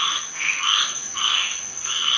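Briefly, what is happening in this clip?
A night chorus of many frogs calling over and over in a steady, overlapping rhythm, with a steady high-pitched tone running above it.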